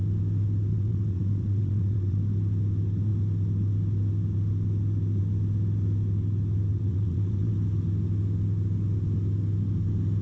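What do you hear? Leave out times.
Dynamic WT9 light aircraft's piston engine and propeller running steadily in flight, heard from inside the cockpit as a loud, unchanging low drone.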